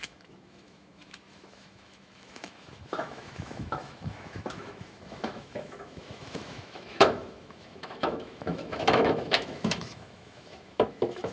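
Footsteps on an aluminium ladder and knocks and clatter of metal as a combine harvester's side access hatch is unlatched and swung open, with one sharp click about two-thirds of the way through.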